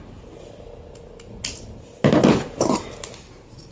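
Scissors snipping thin clear blister-pack plastic: a few light ticks, then a sharper, louder cut past the halfway point, followed by a couple of smaller snips.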